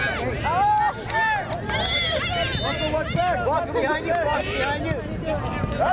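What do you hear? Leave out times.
Soccer spectators and players shouting and calling out, many overlapping voices.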